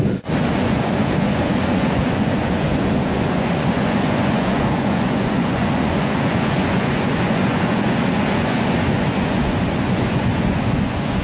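Steady wind and ocean surf, with gusts buffeting the microphone, broken by a brief dropout about half a second in.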